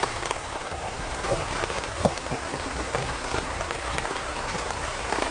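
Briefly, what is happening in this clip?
Steady hiss and patter of water falling on a surface.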